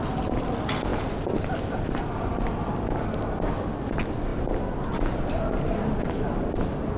Innere Stadt, Graz, Austria - green boots, walking, listening walls